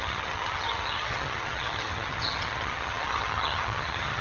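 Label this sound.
ambience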